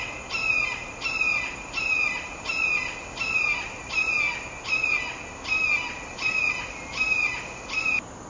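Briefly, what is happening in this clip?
A steady high insect trill.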